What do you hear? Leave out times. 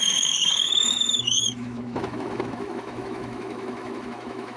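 Drill press running steadily while a 7/8-inch bit bores a deep hole into a maple block.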